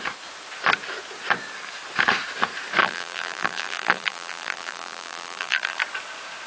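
Irregular clicks and knocks of a camera being handled and set in place, about a dozen sharp ticks unevenly spaced, over a faint steady high tone.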